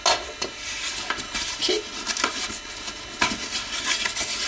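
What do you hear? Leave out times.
Cardboard shipping box being opened and handled: scrapes, rustles and knocks of cardboard.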